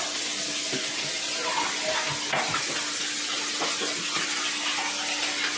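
A steady hiss with a faint low hum, broken by a few light clicks and knocks, the loudest about midway, from a knife and cupcake being handled on a countertop.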